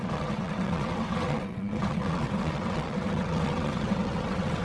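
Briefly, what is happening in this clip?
Electric banana-trunk slicer running steadily, its motor humming while the spinning blades chop a banana trunk into thin slices that spray out of the machine.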